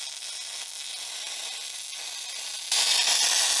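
MIG welding arc on steel plate: a faint steady hiss that jumps to a loud, even hiss about three seconds in as the arc burns.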